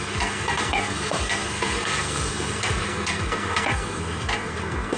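A spatula stirring pork, onions and fresh tomatoes in a stainless steel pot as they fry, with a steady sizzle and irregular scrapes and knocks of the spatula against the pot.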